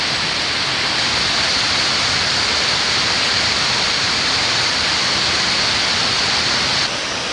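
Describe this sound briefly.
Steady rush of running water from a rainforest creek or waterfall.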